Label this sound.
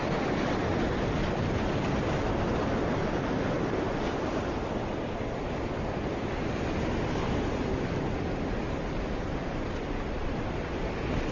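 wind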